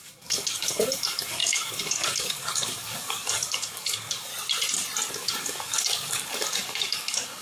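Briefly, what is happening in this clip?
Banana slices frying in hot oil.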